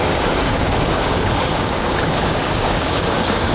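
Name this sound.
lake water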